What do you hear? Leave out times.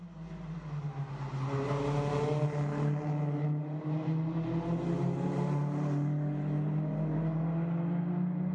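Several Toyota Corolla Altis race cars' engines running hard together through a corner, their pitch slowly rising as they accelerate.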